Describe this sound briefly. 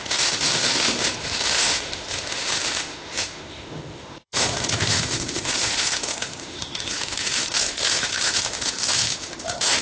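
Plastic and foil sweet wrappers crinkling and rustling in bursts as they are unwrapped by hand, with small tearing sounds.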